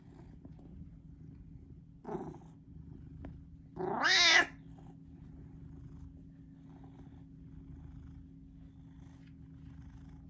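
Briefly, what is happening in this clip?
Domestic cat purring steadily while being stroked on the head.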